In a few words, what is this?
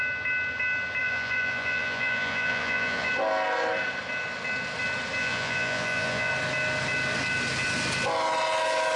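train horn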